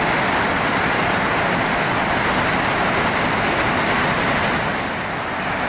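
Fast river rapids and water pouring over a concrete weir: a steady, even rush of white water. It turns briefly softer and duller about four and a half seconds in.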